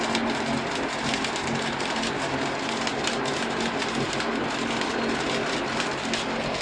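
Steady rush of an electric fan on its low speed blowing on a homemade windbelt generator, the VHS-tape belt fluttering rapidly in the airflow, over a steady low hum.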